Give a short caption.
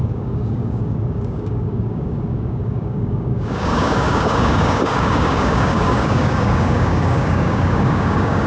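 Car driving.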